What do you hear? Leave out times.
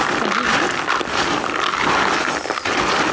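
Kajiji (gowe) pieces coated in oil perfume being stirred and turned over by hand in a container: a continuous crunchy rustle of many small clicks as the hard pieces knock and rub against each other.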